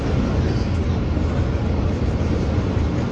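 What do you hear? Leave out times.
Steady low rumble of a bus's engine and tyres at highway speed, heard from inside the cabin.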